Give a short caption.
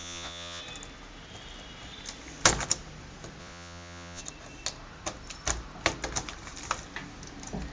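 Plastic clicks and snaps as a small screwdriver pries at the keyboard's retaining tabs and the keyboard is worked loose from a Dell Inspiron 15R laptop.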